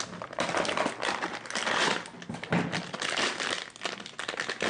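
Foil blind bag crinkling as it is handled and opened by hand, a dense run of crackling that starts about half a second in and dips briefly a couple of times.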